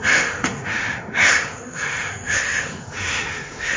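A hiker moving along a stone trail close to the microphone: soft, rhythmic huffs about every half second, with one sharp click about half a second in.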